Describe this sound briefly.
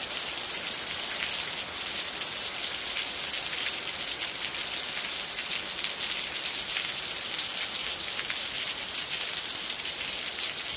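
Steady heavy rain falling, an even hiss made of countless fine drop ticks with no let-up.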